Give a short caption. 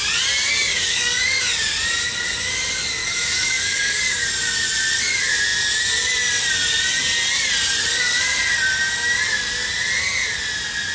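Tiny brushless whoop motors (HappyModel EX1102 9000KV on 40 mm four-blade props) whining in flight, the pitch rising and falling with throttle.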